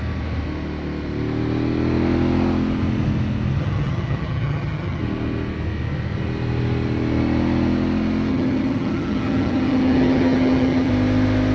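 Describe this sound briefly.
Aprilia Tuono motorcycle engine heard from on board under riding, its revs rising and falling several times as it accelerates and eases off for bends.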